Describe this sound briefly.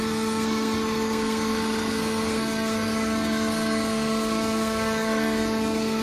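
Hydraulic power unit of a scrap metal baler (electric motor and pump) whining at one steady pitch while the lid cylinder drives the baler's top lid closed.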